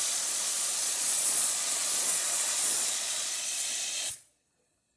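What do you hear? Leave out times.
Steam locomotive Whillan Beck of the 15-inch-gauge Ravenglass & Eskdale Railway.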